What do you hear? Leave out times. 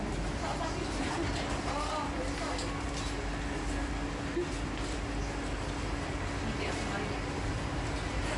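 Cabin ambience of a Kawasaki-Sifang C151B MRT train standing at a platform with its doors open: a steady low rumble and hum from the idle train, with passengers moving about.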